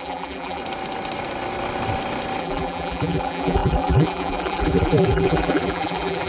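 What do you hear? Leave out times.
Milling machine's cutter face-milling the cast-iron flange of a turbo housing. It is surfacing a warped flange.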